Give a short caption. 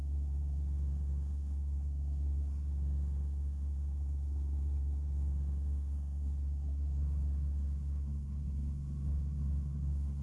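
Steady drone of a De Havilland DHC-8-300's Pratt & Whitney PW123 turboprop engines and propellers, heard inside the cabin.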